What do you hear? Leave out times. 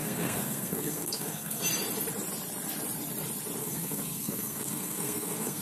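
Aloo samosas deep-frying in hot oil in a kadhai over a low flame.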